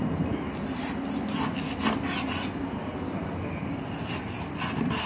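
A cleaver slicing through raw pork belly, its blade scraping and knocking on a wooden chopping board in a few irregular strokes.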